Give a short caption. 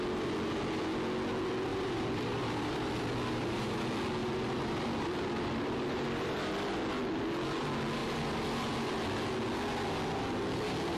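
Several dirt-track late model race cars' V8 engines running loud around the oval, their pitches rising and falling as the cars lap.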